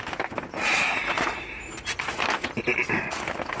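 Paper pages of a road atlas being flipped, rustling and flapping in uneven bursts; a man clears his throat near the end.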